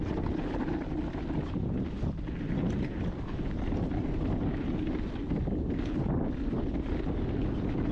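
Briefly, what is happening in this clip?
Wind rushing over the camera's microphone and tyre noise from a mountain bike ridden over a rough dirt trail, with frequent short knocks and rattles from the bike.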